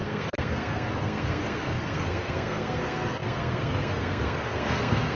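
Steady rushing background noise, with a brief click about half a second in.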